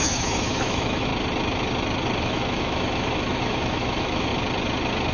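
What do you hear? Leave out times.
Car transporter lorry's engine idling steadily.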